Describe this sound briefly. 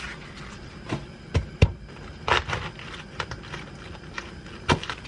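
Crisp crackling and snapping of cabbage leaves being torn off a whole head, with scattered clicks and knocks on a wooden cutting board.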